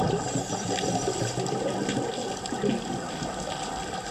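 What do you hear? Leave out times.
Scuba regulator heard underwater.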